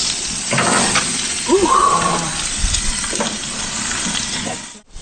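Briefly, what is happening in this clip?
Thick Wagyu tomahawk steaks searing on a gas grill's grates over open flame, a steady sizzling hiss, with metal tongs clicking against the grates now and then.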